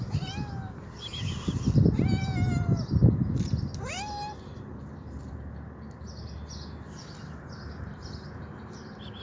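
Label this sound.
cat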